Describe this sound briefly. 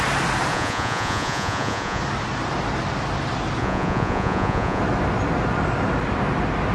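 Steady city street traffic noise.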